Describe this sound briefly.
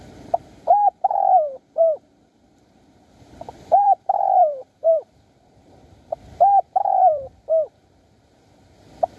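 Spotted dove cooing loudly.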